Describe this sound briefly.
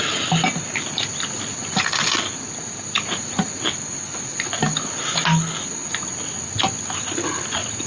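Close-up eating sounds: chewing and mouth smacks with small clicks of hands, plates and cutlery, over a steady high chirring of insects.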